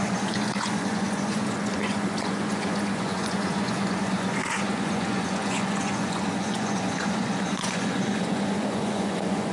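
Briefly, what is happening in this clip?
Alaskan malamute chewing an apple.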